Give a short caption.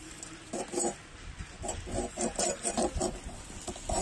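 Knife blade scraping the scales off a whole pomfret fish.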